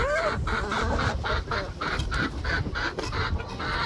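Chickens clucking, a steady run of short clucks several a second.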